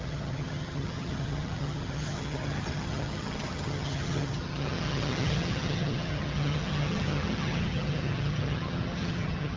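Wind rumbling on the microphone over steady city street traffic noise.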